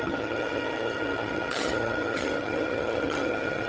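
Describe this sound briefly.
Steady electrical machine hum with several fixed tones. A handful of sharp clicks and knocks cut through it.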